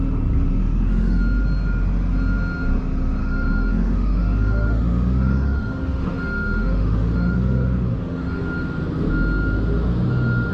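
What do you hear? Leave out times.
Heavy diesel construction machinery running.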